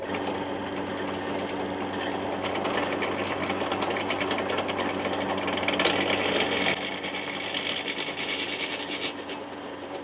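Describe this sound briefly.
Benchtop drill press motor starting up and running steadily while a brad-point bit cuts into a hardwood block.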